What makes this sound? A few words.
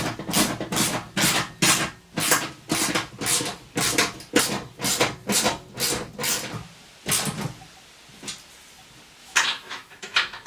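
ratchet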